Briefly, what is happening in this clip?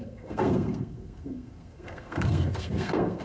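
Irregular knocks, clicks and handling noises of fishing gear on a boat deck while a live bait is rigged, over a low, uneven rumble.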